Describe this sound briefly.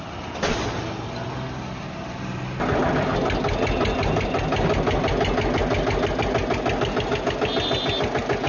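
Tractor engine running with a rapid, even chug.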